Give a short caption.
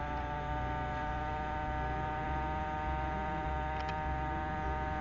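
Small gas engine of a gas-converted Razor scooter running at high revs with a steady whine under way.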